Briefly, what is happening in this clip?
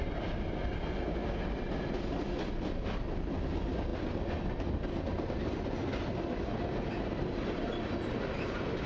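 Freight train's hopper and tank cars rolling past close by: a steady rumble of steel wheels on the rails, with wheels clattering over rail joints.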